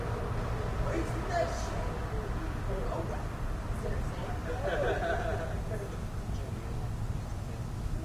Extended teenage or older voices, party, Canadian, distant (2011). Sony M10.